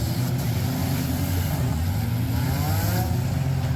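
Engines of several compact demolition-derby cars running loudly together, with revs rising in pitch a little past halfway.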